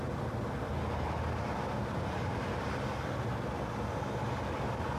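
Steady road and engine noise inside a moving van's cabin.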